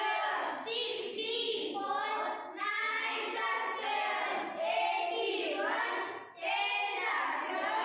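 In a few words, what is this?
children singing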